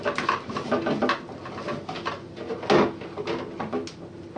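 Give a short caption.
Irregular plastic clicks, taps and knocks of a reverse osmosis filter housing and cartridge being handled as a new sediment filter is fitted and seated in place.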